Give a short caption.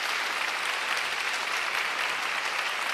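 Audience applauding steadily.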